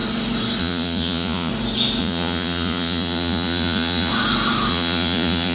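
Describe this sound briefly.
Steady hiss and hum of dental surgery equipment.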